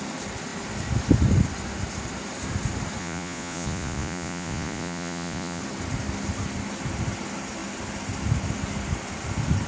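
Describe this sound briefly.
A steady hum with a faint hiss, like a fan running, broken by irregular low thumps of handling noise.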